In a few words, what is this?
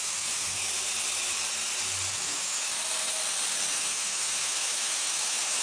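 angle grinder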